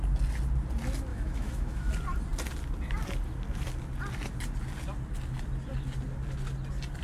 Michaelkirchpl., Berlin, Deutschland - Engeldamm Legiendamm
Engeldamm_Legiendamm
Recording position is the first park bench if you take the entrance Engeldamm and Legiendamm.
28 November